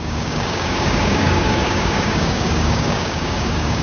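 Steady rain falling, fading in over the first second.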